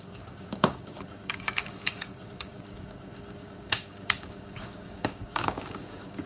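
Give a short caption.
Scattered clicks and knocks of a Nokia 6300 mobile phone being handled, its casing tapping and fingers working on it.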